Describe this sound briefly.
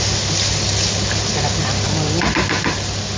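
Shrimp, onion and spices sizzling in a non-stick frying pan as they are stirred with a wooden spatula, over a steady low hum.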